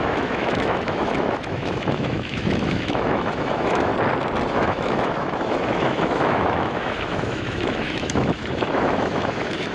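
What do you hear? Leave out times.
Wind buffeting the microphone of a mountain bike's handlebar camera while the bike rolls along a dirt trail, with scattered clicks and rattles from the bike over rough ground.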